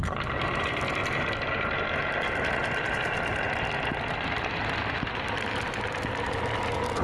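Many plastic balls rolling and clattering down wavy grooved wooden marble-run tracks and plastic curved track pieces: a dense, continuous rattle that starts about a third of half a second in as they are released. The sound shifts near the end.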